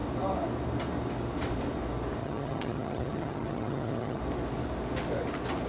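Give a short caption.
Gas station ambience: a steady low rumble of vehicles, with scattered clicks and knocks and indistinct voices now and then.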